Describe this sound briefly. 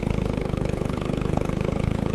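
Go-kart engine running steadily at speed during a race lap, heard from on board.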